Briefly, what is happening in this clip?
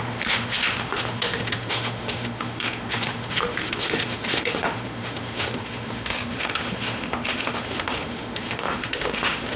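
Pit bull licking and eating nacho cheese from a plastic bowl: rapid, irregular wet smacks and licks, with the bowl now and then knocking.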